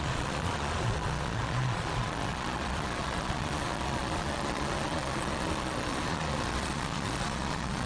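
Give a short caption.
Daihatsu Feroza 4x4's engine running as it fords a shallow river, with water splashing around the tyres.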